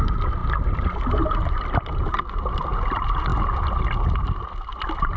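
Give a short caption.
Underwater water noise on a diving camera: a low rushing and gurgling as it moves through the water.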